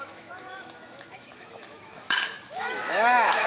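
A metal baseball bat hits a pitched ball about two seconds in: one sharp crack with a short ringing ping. Spectators break into loud shouting straight after the hit.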